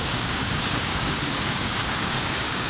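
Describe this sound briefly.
Waterfall and river rapids rushing steadily.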